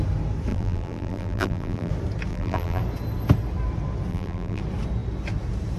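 Steady low rumble with a few light clicks and knocks, the sharpest about three and a half seconds in, as a small child handles a car seat belt, pulling the strap across herself.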